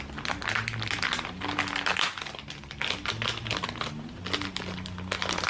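Crinkly wrapper of a blind-bag pin packet being crumpled and torn open by hand, with steady crackling and one sharp snap about two seconds in.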